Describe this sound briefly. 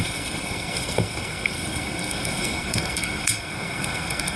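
A few small clicks and taps, about four of them.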